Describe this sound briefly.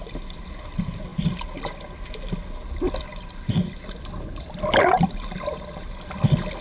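Muffled water noise heard through an underwater camera housing just below the surface.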